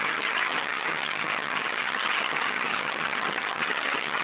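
Theatre audience applauding: many hands clapping at a steady level throughout.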